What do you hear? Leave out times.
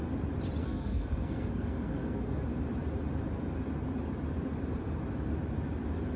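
Steady, low outdoor rumble with no distinct events.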